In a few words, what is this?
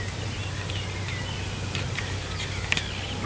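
goose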